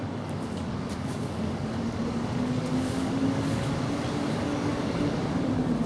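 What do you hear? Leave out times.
Mother cat growling at her kittens.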